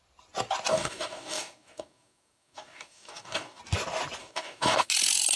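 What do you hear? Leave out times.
Hand scraping and rubbing on the plastic cylinder cooling shroud of a Honda Dio scooter, smoothing its surface with a thin metal tool. A few faint handling knocks come first.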